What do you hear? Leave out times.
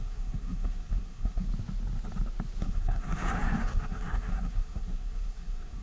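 Low, fluttering rumble of buffeting on a handheld camera's microphone.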